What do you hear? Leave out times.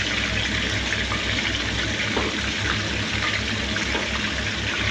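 Chicken potli pouches deep-frying in hot oil, sizzling with a steady hiss.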